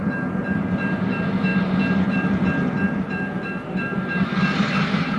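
Railroad freight cars and diesel locomotive moving through a yard: a steady low rumble with a faint, steady high-pitched tone over it, fading just before the end.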